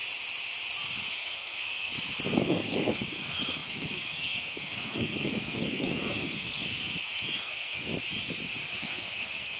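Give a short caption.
A chorus of Kuroiwa's cicadas (Meimuna kuroiwae) keeps up a steady, high, loud buzzing.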